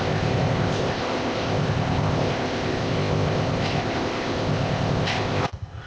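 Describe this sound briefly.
Steady hum of shop appliances around a coffee-dispenser counter.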